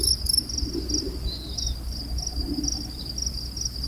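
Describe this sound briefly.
Crickets chirping.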